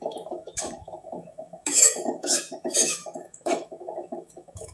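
Metal spoon stirring quail gravy in a nonstick kadai: wet stirring and sloshing of the liquid, with several louder scrapes of the spoon against the pan in the middle.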